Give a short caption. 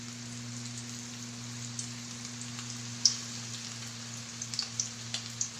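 Flour-coated chicken roulade pieces deep-frying in hot oil in a pan.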